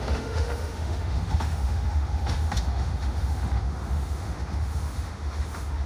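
Small narrow-gauge steam train running on the rails, a steady low rumble with a few sharp clicks from the track.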